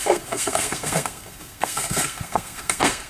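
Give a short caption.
Plastic clicks and knocks as a Maxxair MaxxShade fan cover is pushed up and snapped into its ceiling flange: a series of separate sharp taps.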